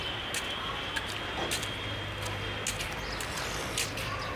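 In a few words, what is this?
traffic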